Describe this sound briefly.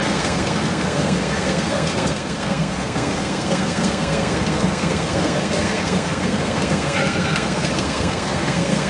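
Oblique-disc endive root lifter mounted on a hopper, running: a loud, steady, dense noise over a low hum, with no let-up.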